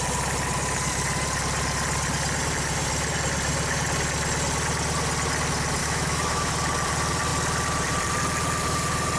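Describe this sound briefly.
1969 Volkswagen Beetle's air-cooled flat-four engine idling steadily, with a thin whine riding above it that creeps slightly up in pitch.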